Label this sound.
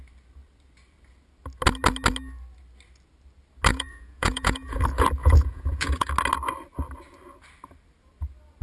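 paintball marker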